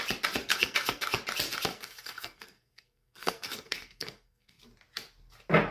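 Tarot cards being shuffled by hand: a fast, even run of card flicks for about two and a half seconds, then a short pause and a few scattered card sounds.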